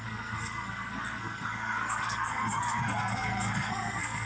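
A road vehicle going past, its noise swelling about halfway through and easing off, over a steady low engine hum. A few faint high chirps sound in the middle.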